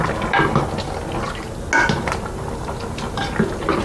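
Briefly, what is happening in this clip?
Pot of pork puchero boiling on the stove.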